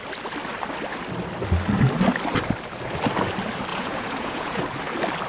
Hengam Island, Hormozgan Province, Unnamed Road, Iran - The sea is Rising in Hengam island
It was full moon night in a remote area in Hengam Island. The sea was rising because of the tide.
شهرستان قشم, استان هرمزگان, ایران, 13 December 2019, ~22:00